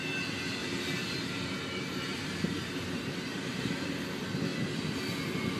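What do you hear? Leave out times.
Double-stack container cars of a freight train rolling past: a steady rolling noise of steel wheels on the rails, with faint wheel squeal.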